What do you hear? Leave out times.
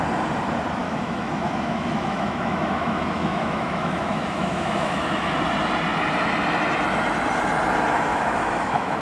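Boeing 767-400ER jet on approach flying past overhead.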